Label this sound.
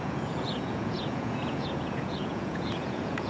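outdoor ambience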